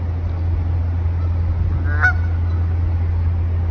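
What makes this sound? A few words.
goose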